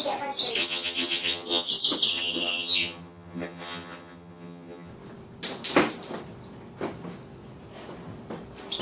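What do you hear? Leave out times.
Six-month-old goldfinch mule (goldfinch × canary hybrid) singing. There are two long phrases of rapid, repeated high trilled notes.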